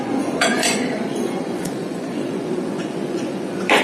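Steel spoon clinking against a glass bowl while spooning mayonnaise: two quick clinks a little over half a second in, and one more near the end.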